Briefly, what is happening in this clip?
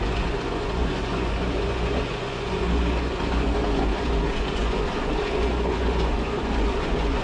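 A spoon clinks against a glass.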